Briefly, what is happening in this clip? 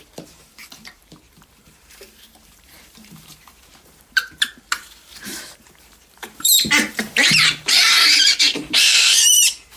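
Baby macaques tussling.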